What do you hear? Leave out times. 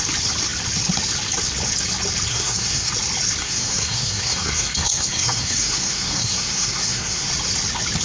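Steady hiss with scattered faint clicks and ticks of a small precision screwdriver and hands working on a DSLR camera body.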